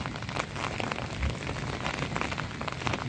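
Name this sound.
rain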